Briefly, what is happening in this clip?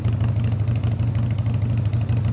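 1999 Harley-Davidson Sportster XL1200's air-cooled Evolution V-twin idling steadily.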